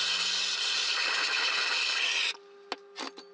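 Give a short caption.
Gas blowtorch burning with a steady loud hiss as it heats an engine cylinder head to loosen the old valve guides.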